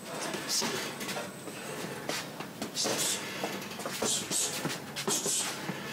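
Boxing gloves hitting during sparring, with sharp hissing exhales on the punches: about nine short hits, often in quick pairs.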